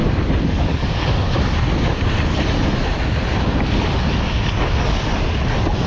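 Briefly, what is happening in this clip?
Steady wind buffeting the camera microphone, over the rush and splash of water along a Mistral One Design windsurf board's hull as it sails through gusty, choppy water.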